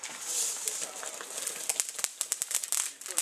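Consumer fireworks crackling: an irregular string of sharp pops and snaps with some hiss, while people talk in the background.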